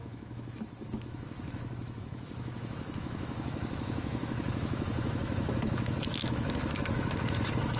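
A small engine running steadily and growing gradually louder, with a few sharp clicks or knocks near the end.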